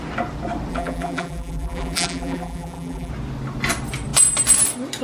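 Light metallic clicks and clinks as steel suspension arms and bolts are handled and lined up, with two sharper clinks, the second about four and a half seconds in ringing briefly.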